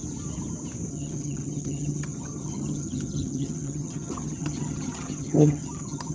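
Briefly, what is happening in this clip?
Steady high-pitched insect chorus over a faint low background rumble, with a few soft ticks.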